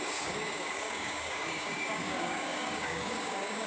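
Steady, loud running noise of many workshop machines at once, a dense even drone with a faint constant whine in it.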